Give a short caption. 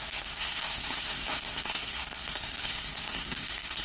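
A fatty piece of A5 Japanese wagyu sizzling on a hot griddle plate as its fat renders out.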